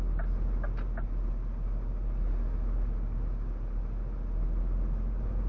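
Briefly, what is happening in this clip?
Truck engine running at low speed, heard from inside the cab.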